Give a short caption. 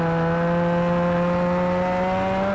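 Two-stroke chainsaw cutting stumps at ground level in sand, which dulls the chain.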